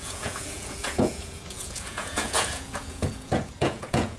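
A series of sharp, irregular knocks as the back of a hammer taps a Kohler KT17 engine cylinder down over its piston and studs; the cylinder is binding because it is going on crooked.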